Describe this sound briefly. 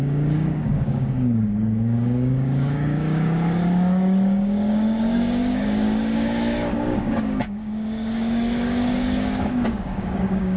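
Ford Focus ST's 2.5-litre turbocharged five-cylinder engine, heard from inside the cabin, accelerating through the gears.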